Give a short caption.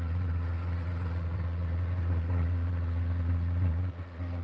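The engine of the vehicle being ridden, running steadily under way on a winding road, heard from on board.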